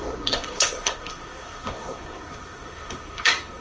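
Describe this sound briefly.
Hands handling a 1/3-scale Galloway hit-and-miss model engine while readying it to start: irregular metal clicks, short rattles and rubbing as the flywheel is worked and fittings are adjusted.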